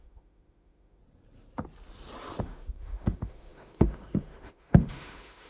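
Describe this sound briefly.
Footsteps on the snow-covered wooden planks of a suspension footbridge.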